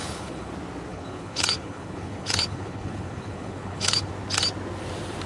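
Distant diesel freight locomotive engine running with a steady low drone. Over it come four sharp clicks, spaced unevenly, with a fainter one near the end.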